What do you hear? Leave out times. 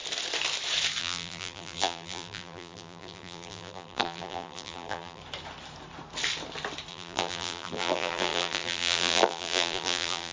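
Small cardboard blind box being torn open with crinkling and tearing of its packaging.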